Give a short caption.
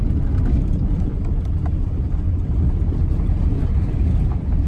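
Pickup truck driving on a dirt road, heard from inside the cab: a steady low rumble of engine and tyres.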